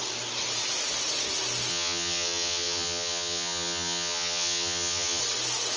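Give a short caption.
Single-disc rotary floor buffer running steadily while buffing a parquet wood floor: a constant motor hum under a strong, even hiss from the pad working the wood.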